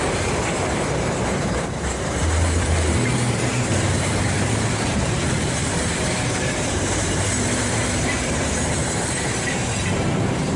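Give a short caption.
Freight train wagons rolling past close by: a steady, loud noise of steel wheels running on the rails, with no break as the container flats give way to boxcars and tank cars.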